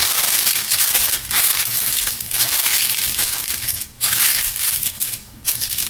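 Paper fast-food taco wrapper crinkling and rustling as it is unwrapped and spread open, with sharp crackles and rustles in quick succession that die down about a second before the end.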